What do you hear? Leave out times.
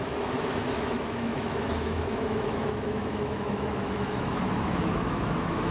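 Alstom NS-93 rubber-tyred metro train heard from inside the car, running steadily and slowing as it pulls into a station.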